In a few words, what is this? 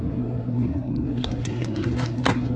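van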